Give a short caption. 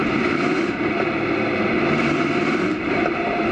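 Limited Sportsman stock car's engine heard loud from inside the cockpit, running at speed on track, its pitch rising and falling as the car goes around the oval.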